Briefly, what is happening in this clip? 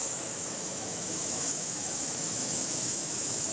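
Steady din of running food-processing machinery with a constant high-pitched hiss, unchanging throughout, and faint voices under it.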